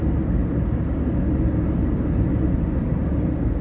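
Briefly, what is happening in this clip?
Steady road and engine noise inside a car cruising on a motorway: a constant low rumble of tyres and engine that holds even throughout.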